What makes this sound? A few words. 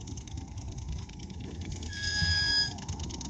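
train whistle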